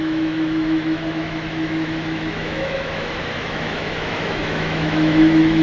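Steady mechanical hum over a continuous rushing noise from the aquarium's water-handling machinery. A higher humming tone fades about halfway through and comes back near the end.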